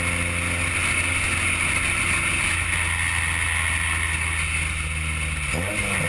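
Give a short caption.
Honda CRX's JDM B16A four-cylinder engine heard close to its custom sidepipe exhaust (4-1 header, test pipe, resonator, SLP Loud Mouth muffler) while driving.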